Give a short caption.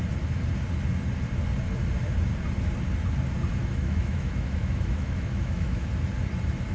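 Steady low rumble in the cabin of a Boeing 787-8 taxiing, with the engines idling and the wheels rolling over the taxiway, heard from inside the cabin. A few faint steady tones sit above the rumble.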